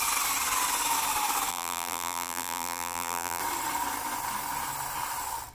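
Electric mini bike's motor spinning the lifted rear wheel through its chain drive: a loud whine over a rushing noise, the whine slowly falling in pitch before it cuts off near the end.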